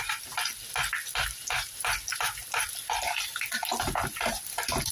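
Thick mashed potato being stirred in a metal saucepan: irregular wet slaps, squelches and scrapes of the utensil through the purée against the pan, several a second.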